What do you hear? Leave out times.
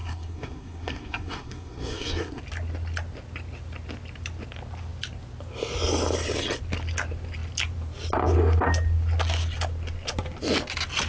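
Close-miked chewing and crunching of food.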